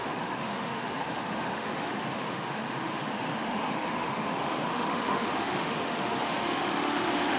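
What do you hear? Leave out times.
Aircraft passing overhead.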